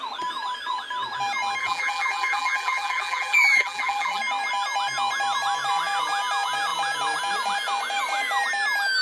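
Several weather alert radios sounding their warning alarms at once: fast siren-like wails rising and falling, layered over steady and pulsing beeps. A brief louder falling chirp cuts in about three and a half seconds in.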